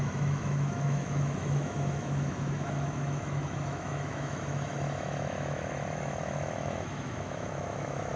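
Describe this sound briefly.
Low, steady diesel drone from a GE diesel-electric locomotive hauling the train away.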